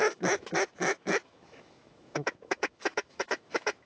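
Duck quacking: a run of about seven loud quacks, a pause of about a second, then a quicker string of shorter, softer quacks.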